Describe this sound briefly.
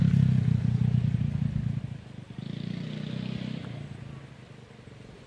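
Honda 50cc kids' motorbike engine running as it is ridden in laps, the engine note swelling and fading as the bike comes nearer and goes away and the throttle opens and closes.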